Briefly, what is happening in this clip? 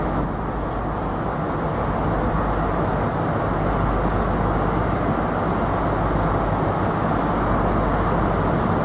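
InterCity 125 high-speed train approaching and running past.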